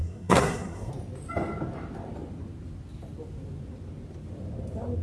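A single loud knock or thump about half a second in, echoing in a large hall, followed about a second later by a lighter knock with a brief metallic ring.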